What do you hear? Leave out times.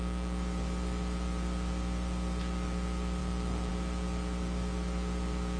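Steady electrical mains hum in a quiet room, with a few faint clicks scattered through it.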